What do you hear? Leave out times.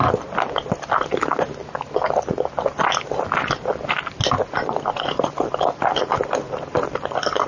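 Close-miked chewing of rosé tteokbokki, the rice cakes chewed in the mouth, with many short sharp clicks throughout.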